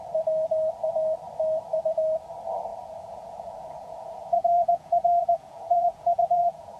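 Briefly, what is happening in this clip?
Morse code (CW) tones from a ham radio transceiver on 40 meters, keyed on and off over the hiss of a narrow CW filter.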